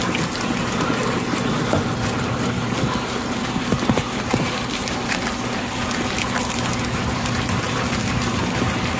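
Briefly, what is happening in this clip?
Guinea pigs chewing fresh leafy greens and hay: faint, irregular crunching and rustling clicks, with a few sharper crunches.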